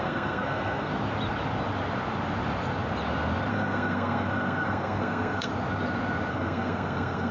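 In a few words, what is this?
outdoor ambience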